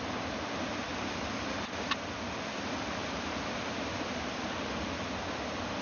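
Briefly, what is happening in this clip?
Small waterfall on a stream, a steady, even rush of falling water.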